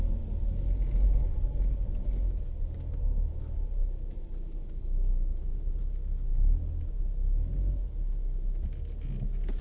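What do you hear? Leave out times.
Car cabin sound as the car is turned around at low speed: a low, uneven engine and road rumble.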